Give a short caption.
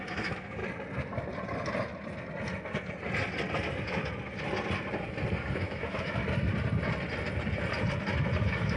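Sonalika tractor's diesel engine running under load while its rear-mounted Lancer rotavator churns dry, cloddy soil.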